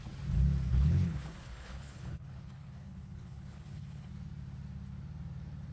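Jeep engine heard from inside the cab, with a loud rev that rises and falls about a second in. It then changes abruptly to a steady low running hum.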